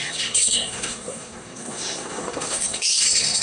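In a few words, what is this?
parrot flock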